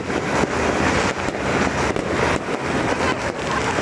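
Many fireworks and firecrackers going off at once: a continuous din of irregular pops and bangs with no break.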